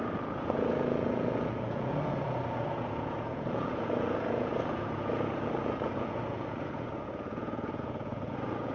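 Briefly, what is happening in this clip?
Dirt bike engine running while riding a dirt trail, its note rising and falling with the throttle.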